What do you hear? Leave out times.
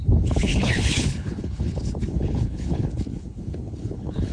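Footsteps crunching through dry leaf litter with scattered light rustles.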